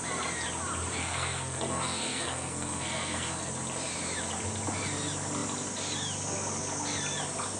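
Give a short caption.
Humboldt penguin chick begging to be fed: quick, repeated high-pitched chirping peeps, each a short note sliding in pitch, over a steady high hiss of running water.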